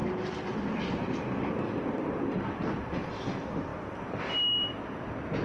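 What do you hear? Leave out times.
Train running, a steady rumble broken by a few sharp knocks.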